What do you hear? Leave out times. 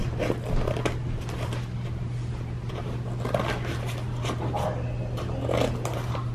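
Child's safety scissors snipping into a brown paper bag, with the paper crinkling and rustling in irregular snips, over a low steady hum.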